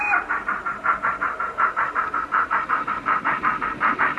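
Sound-fitted OO gauge LMS steam tank locomotive chuffing steadily at about five chuffs a second, louder near the end as it passes close by. A brief high tone sounds just after the start.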